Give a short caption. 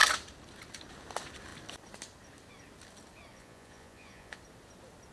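Dry dead branches cracking and snapping as they are broken and handled by hand.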